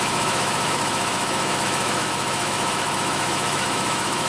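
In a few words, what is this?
air compressor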